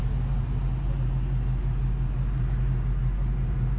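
Car engine idling steadily, a low, even running sound.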